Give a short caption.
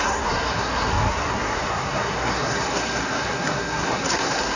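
Outdoor garden ambience with small birds chirping and a pigeon cooing.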